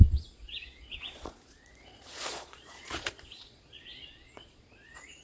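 Small birds chirping in many short sliding notes, over a few footsteps rustling through dry leaves and brush, with a low thump about a third of half a second in.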